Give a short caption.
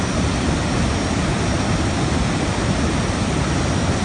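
Waterfall and rapids in flood, muddy water pouring over rock ledges in a steady low rush.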